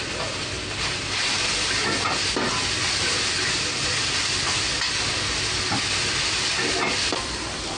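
Meat and vegetables sizzling in a wok over a gas burner, the sizzle growing louder about a second in, while a metal ladle clanks and scrapes against the wok several times.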